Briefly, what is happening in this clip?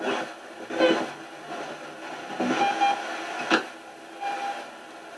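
Spirit box sweeping through radio stations.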